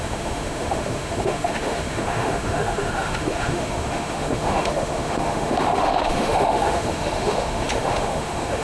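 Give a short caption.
Low, steady rushing of a fast river current around a small boat, with a few scattered knocks.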